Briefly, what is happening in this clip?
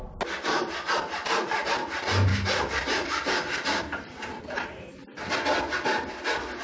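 Wooden frame saw cutting through a carved wooden saddle tree by hand, in fast, even back-and-forth strokes.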